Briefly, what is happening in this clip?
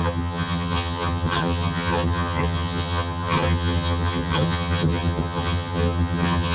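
Boiled potatoes being mashed in a pot with a black plastic potato masher: irregular soft knocks and squishes as the masher presses down and taps the pot.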